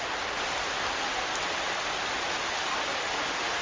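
Heavy rain pouring steadily onto trees and leafy plants.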